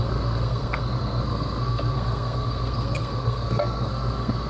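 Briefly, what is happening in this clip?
Lumpia-wrapped shrimp rolls shallow-frying in oil over low heat: a faint, steady sizzle with scattered small pops, under a steady hum.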